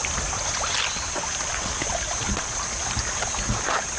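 Outdoor field ambience: a steady low wind rumble on the microphone under a steady high hiss, with scattered light clicks and taps, the sharpest about a second in.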